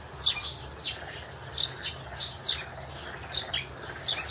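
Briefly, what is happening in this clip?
Small birds chirping continuously: many short, high chirps in quick, irregular runs, over a steady low hum.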